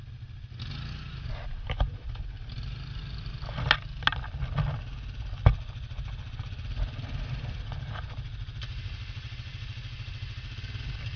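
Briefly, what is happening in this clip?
ATV engine running steadily at low revs, with a few sharp knocks or clanks over it.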